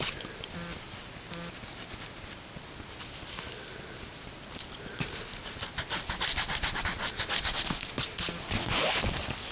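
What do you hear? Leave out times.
Pencil sketching on spiral-bound notebook paper.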